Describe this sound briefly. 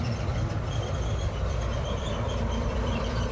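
Heavy diesel trucks passing on a highway: container tractor-trailers and a dump truck give a steady low engine and tyre rumble.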